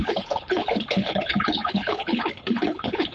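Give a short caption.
Liquid microbial culture pouring from a plastic jerrycan into a drum of water.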